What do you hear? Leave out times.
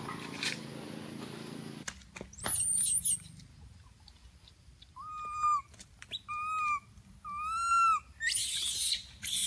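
Baby long-tailed macaque crying: a string of short, high coo calls, each rising and falling in pitch, mixed with harsh, noisy screams. These are infant distress calls, the sound of a baby that is separated from its mother or wanting to nurse.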